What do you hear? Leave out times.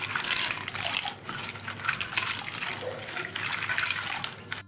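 Hands washing clams in a metal pot of water: splashing and sloshing, with shells clacking against each other.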